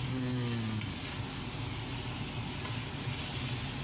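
Beef strips and sliced vegetables sizzling steadily in a stainless-steel frying pan over a gas flame, stirred with a wooden spatula, as the added liquid and its alcohol cook down.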